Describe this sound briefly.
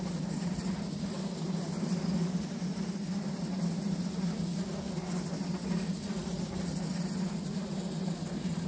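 Red DB S-Bahn electric multiple unit rolling past close by, a steady low rumble of wheels on rails and running gear.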